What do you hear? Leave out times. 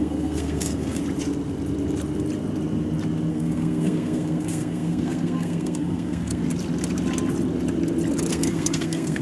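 Steady low engine hum, like a motorboat running out on the lake, with light water sounds at the shoreline and faint small ticks.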